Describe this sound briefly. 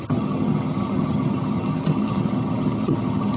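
Small metal tools clicking and tapping against a phone and work surface: scattered sharp clicks throughout.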